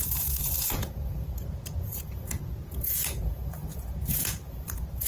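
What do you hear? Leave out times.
Adhesive tape being peeled off a metal slider fidget.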